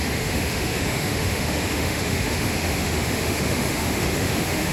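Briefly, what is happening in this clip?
Steady rush of water from a dam spillway cascade pouring over rock into the river below.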